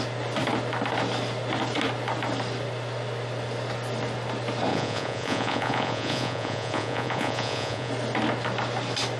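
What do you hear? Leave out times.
Sewer inspection camera being pushed through a sewer pipe: irregular knocks, clicks and scrapes as the camera head and push rod move along the line, over a steady low electrical hum.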